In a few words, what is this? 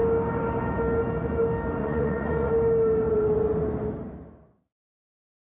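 drone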